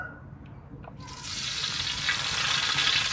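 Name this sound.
frying oil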